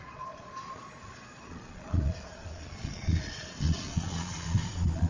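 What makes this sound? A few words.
wind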